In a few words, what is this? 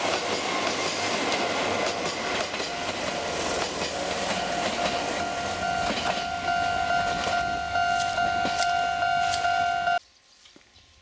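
level crossing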